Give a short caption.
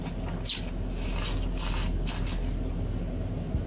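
Close-up eating sounds of a whole octopus: wet sucking, slurping and smacking as the tentacles are drawn into the mouth and chewed, with sharp lip and mouth clicks scattered throughout over a steady low hum.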